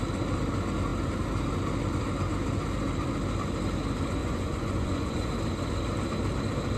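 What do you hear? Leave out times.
Mahindra Arjun Novo 605 DI tractor's diesel engine driving a Gahir Nippy45 mini combine harvester attachment, running steadily under load while it cuts and threshes paddy.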